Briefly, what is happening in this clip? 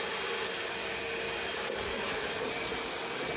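Grundig VCH 9632 cordless stick vacuum cleaner switching on and running steadily on carpet, its motor giving a steady whine over a rush of suction noise. A few light ticks can be heard during the run.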